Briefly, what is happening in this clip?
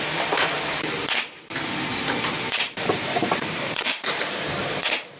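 Pneumatic nail gun firing nails into wooden formwork battens: about ten sharp shots, irregularly spaced, over a low steady hum.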